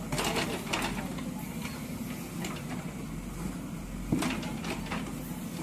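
JCB backhoe loader's diesel engine running steadily while the rear bucket scrapes and knocks against broken bricks and soil, with a sharp knock about four seconds in the loudest.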